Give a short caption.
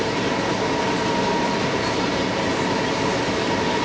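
2000 New Flyer C40LF CNG bus heard from aboard: its Detroit Diesel Series 50G natural-gas engine and Allison B400R transmission run with a steady whine.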